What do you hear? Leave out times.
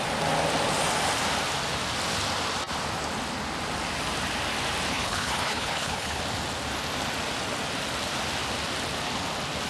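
A truck engine idles in the rain.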